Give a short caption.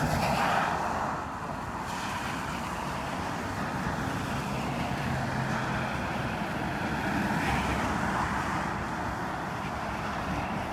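Road traffic on a wet street: cars and a city bus passing one after another, their tyres hissing on the wet asphalt. Several passes swell up and fade away over a constant background rush.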